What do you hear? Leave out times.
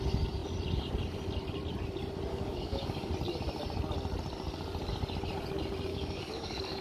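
Speedboat engines running steadily: a constant engine drone with a held hum.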